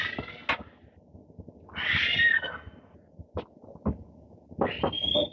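Three short high-pitched, voice-like cries, the last one rising, over scattered clicks and knocks from a glass-fronted lift-up wall-cabinet door being opened and handled.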